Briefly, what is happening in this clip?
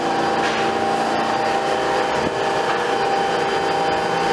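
R46 subway train standing at the station platform with its doors open: a loud, steady mechanical hum with several held pitches over a rumbling haze of station noise.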